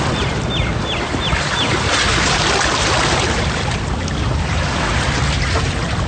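Shoreline ambience: a steady low rumble with water lapping against a rocky breakwater, surging louder about three seconds in. A small bird gives a quick run of about six short, falling chirps in the first couple of seconds.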